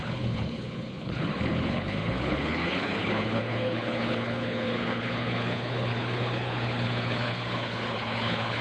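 Loaded dump truck's engine revving up about one and a half seconds in, then holding a steady high note under hard load as the truck pushes through deep mud.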